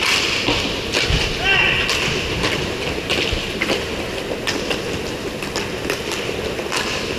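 Roller hockey play: scattered sharp clacks of sticks and a puck against the floor and boards over steady rink noise, with a brief shout about one and a half seconds in.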